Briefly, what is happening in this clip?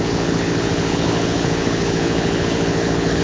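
A few faint knocks of metal being handled.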